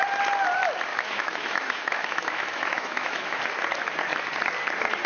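Audience applauding steadily after a bid announcement, a dense run of many hands clapping at once.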